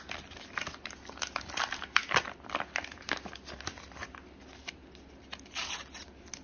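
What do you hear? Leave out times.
Thin plastic wrapper of a packaged Pokémon bread crinkling and crackling in rapid irregular snaps as it is handled and pulled open.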